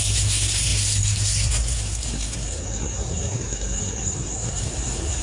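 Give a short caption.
A steady high-pitched whine over a low, even hum.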